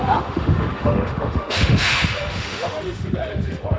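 Several men talking at once, indistinct chatter in a small outdoor group, with a brief burst of hiss about two seconds in.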